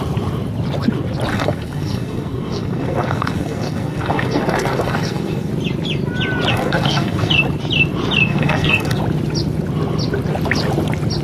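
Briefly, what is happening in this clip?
Water splashing and trickling, with scattered small knocks and splashes over a steady low rumble.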